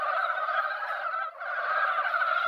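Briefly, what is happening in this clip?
Dense breeding chorus of Korean brown frogs: many overlapping low croaking calls merged into a continuous, unbroken din, with faint short high chirps now and then.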